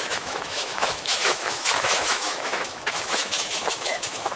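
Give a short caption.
Footsteps crunching through dry fallen leaves, a dense, irregular run of steps.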